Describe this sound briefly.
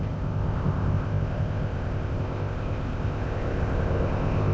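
Kawasaki Versys 650 parallel-twin engine running at road speed under wind noise on the microphone. Late on, the engine note climbs as the bike accelerates.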